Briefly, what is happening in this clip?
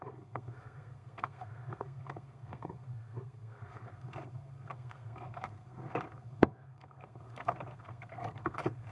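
Plastic heater case cover being worked into place under a car's dash, with irregular rubbing, rustling and sharp plastic clicks and knocks as the cover and wiring harness are handled.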